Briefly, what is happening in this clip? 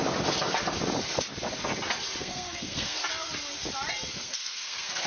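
Steady hiss of steam inside a steam locomotive's cab, broken by a few short sharp clicks.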